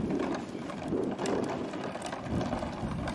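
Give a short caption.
Hard plastic wheels of a rolling cooler rumbling and rattling over a concrete driveway as it is pulled along, with many small clicks.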